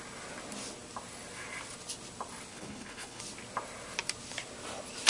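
Colored pencil scratching faintly on paper as a face is drawn, with scattered small ticks of the lead. A sharper click comes near the end.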